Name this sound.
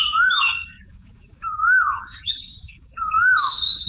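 bulbul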